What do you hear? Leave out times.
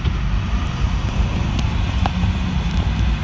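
A 2011 Subaru Impreza's flat-four engine, heard from inside the cabin under gentle acceleration from a standstill to about 55 mph.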